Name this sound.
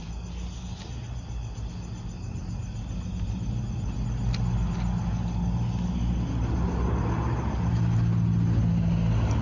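vehicle engine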